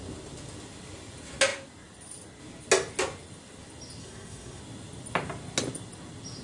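About five sharp clinks of a ceramic cup and steel plates being handled, in two close pairs and a single one, over a steady low hiss from the stove.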